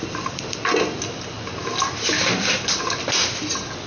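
A spoon stirring a watery mixture of split chickpeas in coconut milk in a pressure cooker pot, with a few sharp knocks and scrapes of the spoon against the pot. The strongest knocks come about a second in and a little after three seconds.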